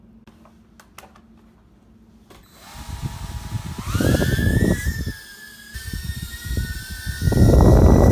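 Tiny whoop micro quadcopter's brushed motors spinning up to a high whine, holding a steady pitch, with two louder, rougher stretches, then cutting out near the end.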